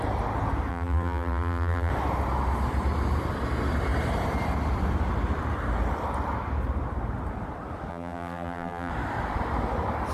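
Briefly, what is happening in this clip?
Road traffic on the street beside the promenade: a steady low rumble of cars, swelling as vehicles pass.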